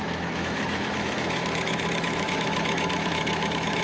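Jetter truck engine running steadily, a constant low hum with an even pulsing beat underneath.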